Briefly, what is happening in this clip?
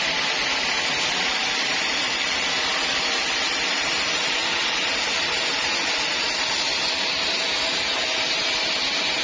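Band sawmill running steadily: a constant even machine noise from the saw's motor and turning blade, with a faint steady tone underneath.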